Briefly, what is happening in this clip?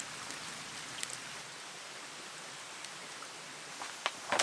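Wood fire crackling with a few sharp pops over a steady hiss of water.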